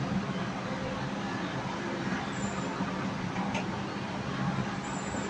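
Steady low background rumble with a faint hum, like road traffic. A faint click comes about three and a half seconds in and a sharp click near the end.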